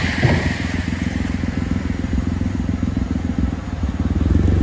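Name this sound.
level crossing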